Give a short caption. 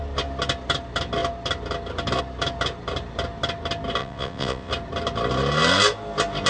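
Trabant 601's two-stroke air-cooled twin idling through its new exhaust, with the rapid, uneven popping of a two-stroke, revved up and let fall back in several short blips.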